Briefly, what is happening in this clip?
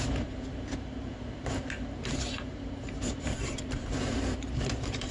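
Square of colored origami paper being handled, folded and creased by hand: crisp paper rustling with scattered light taps and crinkles.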